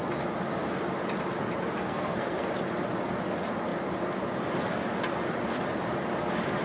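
Engine and tyre noise inside the cab of a heavy vehicle cruising at highway speed: a steady low hum. A single brief click about four and a half seconds in.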